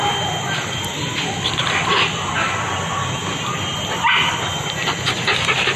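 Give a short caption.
Leashed hunting dog whining, with short sharp barks.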